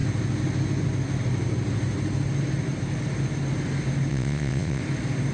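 A steady low rumble of a running engine, even throughout.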